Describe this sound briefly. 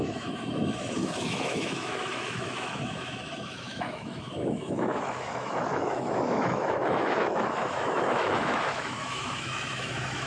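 JCB 3DX backhoe loader's diesel engine running as it drives along a road, heard through heavy wind buffeting on the microphone.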